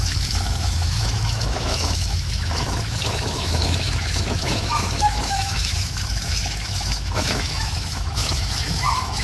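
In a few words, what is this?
dog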